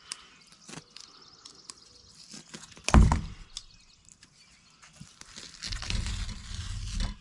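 Handling noises as the skin is pulled off a bullhead catfish with pliers: scattered small clicks, one sharp knock about two and a half seconds in, and a longer rough rustling noise near the end as the skin comes away.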